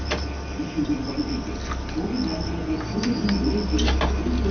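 A metal spoon stirring thick gram-flour and egg batter in a glass bowl: soft wet scraping with a few sharp clinks of the spoon against the glass, the loudest about three and a half seconds in. A steady, high, pulsing trill sits underneath.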